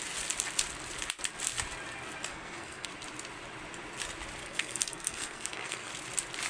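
Plastic bubble wrap crinkling and rustling as wrapped glass ink bottles are handled, with scattered light crackles and clicks.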